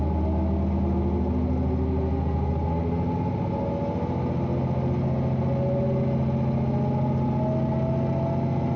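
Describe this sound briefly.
KiHa 120 diesel railcar under way, its diesel engine running under power as the train accelerates.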